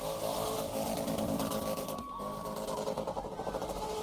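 Car engine held at high revs during a car-spinning display, steady, with a brief dip a little after two seconds in.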